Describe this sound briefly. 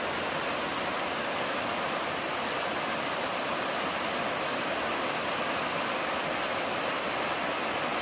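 Shallow mountain stream rushing over rocks and riffles.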